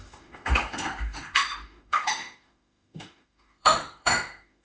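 Kitchen pots and utensils clattering and clinking as they are handled at the stove: about eight separate sharp knocks, several with a short metallic ring.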